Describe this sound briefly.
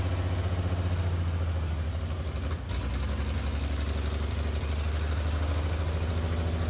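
1956 Chevrolet truck's 235 cubic-inch inline-six running at low speed while the truck creeps forward.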